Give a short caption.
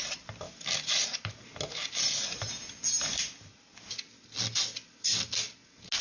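Knife cutting a red cabbage on a stainless steel tray: crisp, irregular cuts with the blade tapping the metal.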